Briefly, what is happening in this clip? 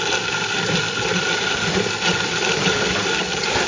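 M3D Micro 3D printer printing, its stepper motors whining and buzzing steadily as the print head moves.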